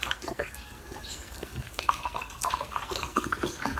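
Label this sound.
pouring liquid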